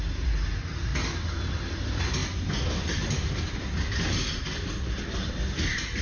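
Ghost-train car rolling along its track through the dark ride: a steady low rumble with scattered clattering knocks from the wheels and track.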